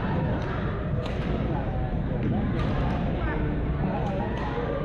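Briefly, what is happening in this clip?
Sharp, irregular smacks of badminton rackets hitting shuttlecocks on several courts, over steady overlapping chatter of many players in a large, echoing gym.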